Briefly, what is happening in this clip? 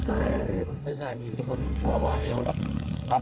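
A person talking over the steady low hum of an idling motorcycle engine.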